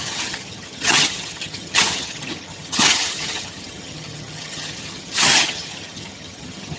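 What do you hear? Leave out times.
A long-handled brush hook chopping and swishing through the undergrowth and leafy stems under a cashew tree while the brush is cleared.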